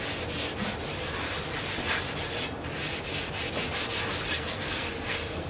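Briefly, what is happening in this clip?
Oiled cloth rubbing over a shovel's metal blade in quick, repeated wiping strokes, spreading vegetable oil on the freshly sharpened blade to keep off rust.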